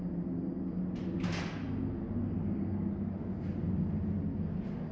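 Steady low rumble of a moving 26-foot box truck heard from inside its empty cargo box. About one and a half seconds in comes a short rattling clatter from the box, and a few lighter knocks follow near the end.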